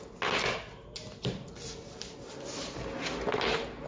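Tarot cards being handled: a rustling swipe about half a second in, a sharp tap about a second later, and another longer rustle near the end.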